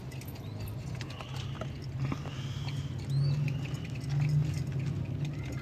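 Pigeons shuffling and scratching about on a loft floor, a light patter of small clicks, over a low steady hum that swells twice in the second half.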